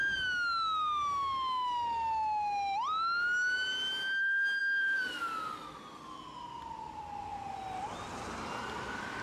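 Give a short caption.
Road traffic running.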